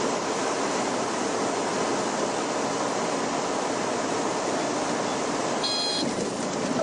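Steady cabin noise of a Commander 114B's six-cylinder piston engine, propeller and airflow as the aircraft flares over the runway to land: a dense, even rush. A brief high beep sounds about six seconds in.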